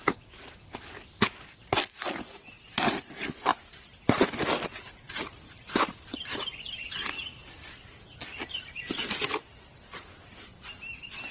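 Dry Portland cement and sand being stirred together by hand: irregular gritty scrapes and knocks of the tool against the dry mix and its container, in uneven clusters. A steady high insect drone runs underneath, with a few bird chirps about halfway through and near the end.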